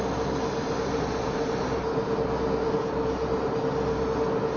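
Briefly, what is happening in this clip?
Airbrush spraying model paint inside a hobby spray booth: a steady machine hum, with a regular low pulsing, under the hiss of air and paint from the airbrush.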